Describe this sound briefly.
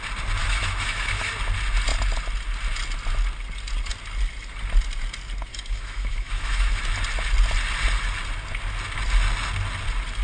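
Wind buffeting a helmet-mounted action camera on a downhill mountain bike at speed, over the rush of knobby tyres on dirt and gravel. The bike rattles, with sharp knocks over the bumps.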